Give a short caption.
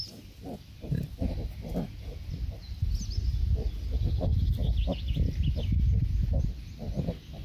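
Farm animals in a pen calling.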